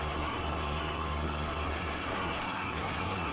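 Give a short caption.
Moving passenger train heard from an open coach door: a steady rumble of the wheels running on the rails.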